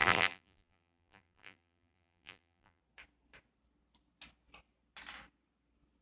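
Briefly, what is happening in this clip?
Small metal speaker parts and tools clicking and knocking against a wooden tabletop as a speaker is dismantled by hand.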